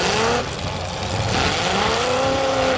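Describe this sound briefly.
Several demolition derby cars' engines revving hard, their pitches sweeping up and down over one another again and again.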